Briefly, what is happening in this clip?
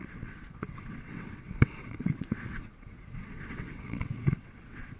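Sea kayak being paddled: repeated paddle strokes splashing and pulling through the water, with water washing along the hull.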